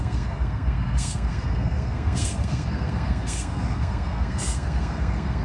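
BNSF freight train approaching: a steady low rumble, with a short hiss repeating about once a second.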